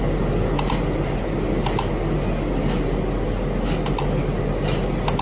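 A pause in the recitation filled by faint, sharp double clicks, about five pairs a second or so apart, over a steady low hum.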